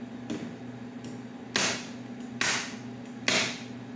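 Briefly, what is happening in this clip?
Staple gun firing staples through upholstery fabric into a chair seat board: about fourteen sharp snaps in three groups of two to six, with pauses between. A steady low hum runs underneath.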